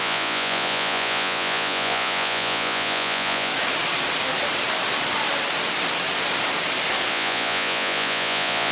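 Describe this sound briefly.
Steady, even hiss of falling water, unchanging throughout.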